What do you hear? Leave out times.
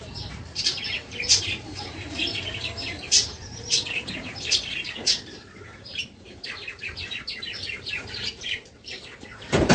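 Small birds chirping over and over in quick, irregular calls, above a low steady hum.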